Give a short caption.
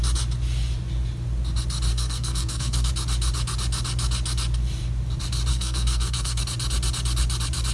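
Black marker shading on paper.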